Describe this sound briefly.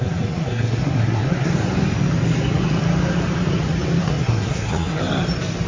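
Road traffic: a motor vehicle's engine running steadily nearby, a low drone over general street noise.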